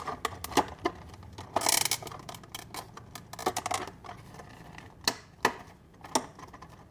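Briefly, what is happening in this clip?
A hard clear plastic Hot Wheels protector case being handled as a carded car is fitted into it.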